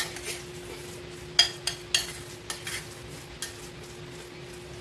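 Boiled potato mashed with crushed corn being mixed by hand in a glass bowl: several sharp clinks against the glass, scattered irregularly, over a steady low hum.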